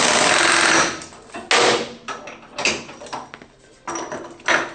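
Impact wrench rattling at a motorcycle's rear wheel nut for about a second, followed by several sharp metal clanks of tools and wheel parts.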